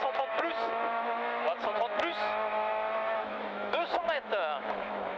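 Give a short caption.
Renault Clio Ragnotti rally car's four-cylinder engine under hard acceleration, heard from inside the cabin. The revs climb and drop back at each gear change, with a couple of brief lifts off the throttle.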